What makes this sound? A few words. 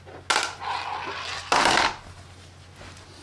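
electric screwdriver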